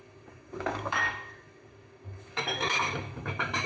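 Cups clinking and knocking against each other and a shelf as they are put away and arranged in a kitchen cabinet: a clink with a brief ring about a second in, then a quick run of clinks and knocks from about halfway.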